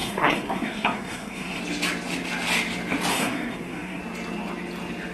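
Small plastic Lego bricks being handled and pressed together: one sharp click just after the start, a few smaller clicks within the next second, then light clatter and rustling of pieces.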